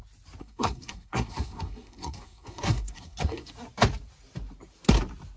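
Plastic centre-stack trim bezel of a Dodge Journey dashboard being pressed back into place by hand: a string of sharp knocks and clicks as its retaining clips snap in, the loudest a little over four and a half seconds in.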